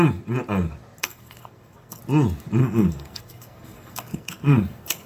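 A man chewing a mouthful of chicken and humming appreciative "mmm" sounds with falling pitch in three short groups. Wet lip smacks and chewing clicks come between the hums.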